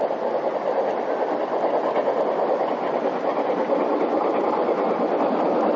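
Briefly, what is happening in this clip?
Narrow-gauge steam locomotive working hard up a steep bank with a heavy train.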